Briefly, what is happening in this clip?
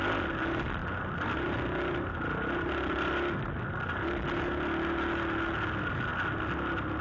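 Dirt bike engine running hard on a motocross track, heard loud from a helmet camera, its pitch rising and falling as the rider opens and closes the throttle through the corners.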